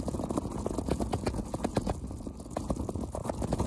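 Scooter rolling over rough, cracked pavement: a steady low rumble with a dense rattle of many small clicks.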